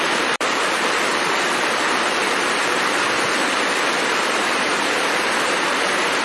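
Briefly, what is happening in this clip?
Waterfall cascading over rocks.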